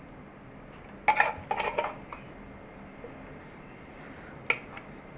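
Spatula clicking and knocking against the metal bowl of a wax heater while working melted hot wax. A quick run of clicks comes about a second in, and one sharp click comes later.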